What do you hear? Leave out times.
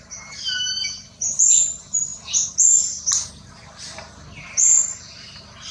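Birds chirping.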